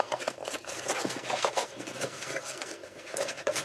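Handling noise from a plastic military canteen and its stainless-steel cup being worked in a fabric pouch: irregular rustling, scraping and small clicks.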